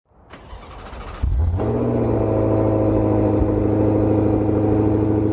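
A car engine running at a steady speed: it comes in faintly, jumps loud about a second in, and then holds one low, even note.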